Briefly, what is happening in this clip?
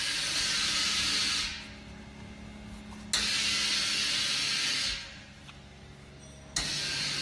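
Vacuum membrane press running.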